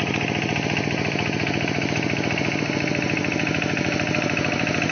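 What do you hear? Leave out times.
An engine running steadily.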